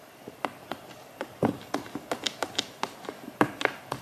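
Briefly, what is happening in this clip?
Cat pawing at a toy and shifting about inside a cardboard box.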